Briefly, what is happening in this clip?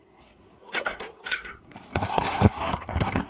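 Metal tongs clinking lightly against a plate.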